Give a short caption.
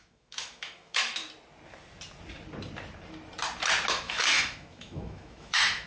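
AR-15-style rifle (DPMS A-15) charging handle being pulled back and let go again and again.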